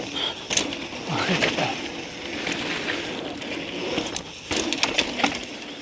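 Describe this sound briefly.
Mountain bike ridden fast on a loose dirt trail: knobby tyres rolling and crunching over dirt, with the bike clattering in sharp knocks over bumps and landings.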